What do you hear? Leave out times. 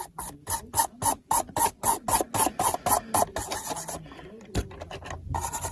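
Paintbrush scrubbing pastel chalk onto the side of an HO scale model boxcar.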